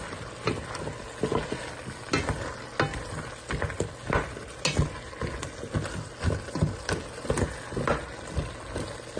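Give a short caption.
Wooden spoon stirring chunks of raw vegetables in a stainless steel pot, with irregular knocks and clacks as the spoon and vegetable pieces strike the pot's sides and bottom.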